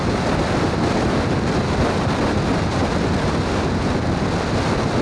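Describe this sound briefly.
Steady wind rush on the microphone mixed with road noise from a vehicle travelling at highway speed, loud and unchanging throughout.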